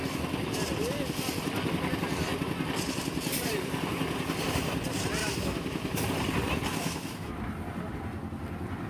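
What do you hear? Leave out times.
Construction-site machine engine, of the kind driving a concrete mixer and hoist, running steadily with a low drone, with people talking over it. The background changes abruptly a few times.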